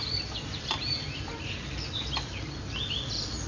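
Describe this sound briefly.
Chicken frying and sizzling in a pan while being stirred, with irregular clicks of the spoon against the pan.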